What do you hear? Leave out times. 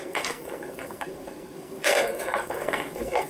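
Kittens moving and playing about a room.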